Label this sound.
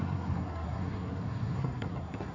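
crossing bell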